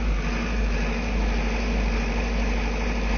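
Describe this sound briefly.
A 50 kVA diesel generator engine running loud and steady.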